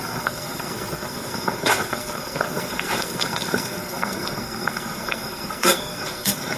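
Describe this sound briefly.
Pot of vegetable soup boiling on a stove, a steady bubbling, with about eight sharp clinks of a metal ladle against the aluminium pot as it is stirred.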